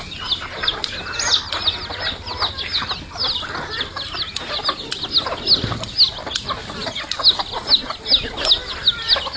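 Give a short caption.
A flock of native chickens feeding: hens cluck softly under a rapid, continuous high peeping of chicks.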